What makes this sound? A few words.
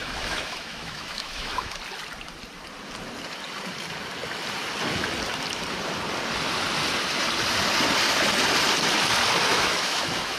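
sea waves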